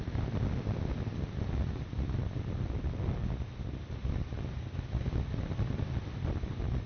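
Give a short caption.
Triumph Tiger 955i's three-cylinder engine running under way, with heavy wind noise on a mirror-mounted microphone.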